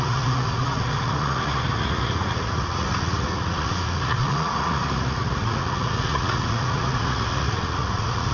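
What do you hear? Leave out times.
Stand-up jet ski's engine running at speed, its pitch rising and falling again and again as the throttle is worked, over the rush of spray and wind.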